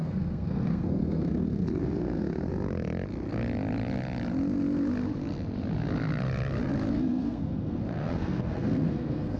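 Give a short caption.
Motocross dirt bike engine heard from on board while racing, revving hard and rising and falling in pitch through the gears.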